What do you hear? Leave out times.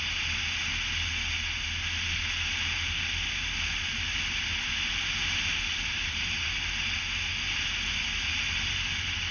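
Cessna 152's four-cylinder Lycoming engine and propeller droning steadily in flight, under a heavy rush of wind over the wing-mounted camera.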